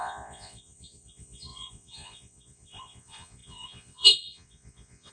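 Animal calls: one longer call with a curving pitch shortly after the start, then scattered short high chirps, and a single sharp click about four seconds in.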